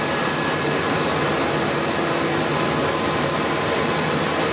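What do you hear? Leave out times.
Open-end rotor spinning machine running: a loud, steady whooshing drone of spinning rotors and suction airflow, with a faint high whine over it.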